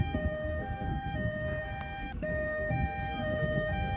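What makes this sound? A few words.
ambulance siren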